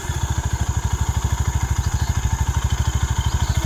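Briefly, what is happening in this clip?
Motorcycle engine running steadily while riding, with an even, rapid low putter from its firing.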